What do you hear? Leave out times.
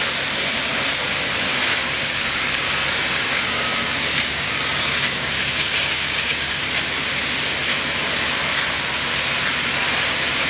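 Ultra-high-pressure water jets, at up to 20,000 psi, from an automated lance blasting the outside of a heat exchanger tube bundle: a steady hiss of spray against the tubes, with a low steady hum underneath.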